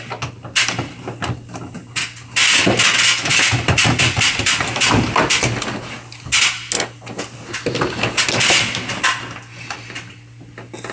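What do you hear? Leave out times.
Hands and a hand tool working in a truck's engine bay: irregular clicks, knocks and scraping against metal and plastic parts.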